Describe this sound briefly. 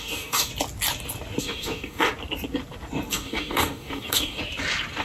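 Close-miked chewing of crunchy fried food.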